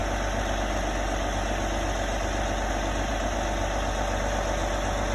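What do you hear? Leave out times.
An engine idling steadily.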